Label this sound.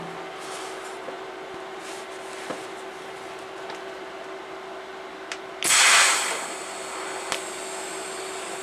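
TIG welder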